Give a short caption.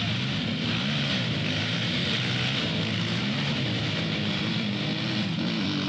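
Several dirt bike engines revving up and down as they climb a steep dirt hill, the pitches overlapping.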